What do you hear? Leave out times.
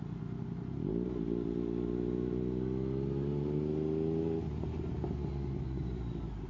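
Yamaha MT-09 SP's inline-three engine running through an Akrapovic racing exhaust with the dB killer removed, under way.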